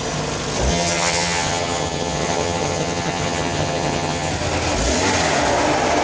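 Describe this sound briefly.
2015 Toyota RAV4's 2.5-litre inline-four engine running, heard close up in the open engine bay.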